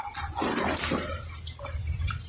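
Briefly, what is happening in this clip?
Water splashing and sloshing in irregular bursts as a carp is handled in the shallow margin of a lake.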